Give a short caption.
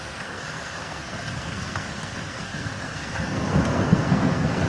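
Heavy downpour: steady hiss of hard rain falling on roofs and pavement.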